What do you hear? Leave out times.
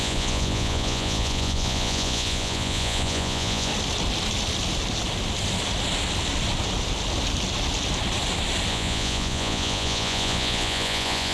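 Sea water rushing and splashing along the hull of the Regal Lady pleasure boat under way, with wind buffeting the microphone and a steady low drone beneath.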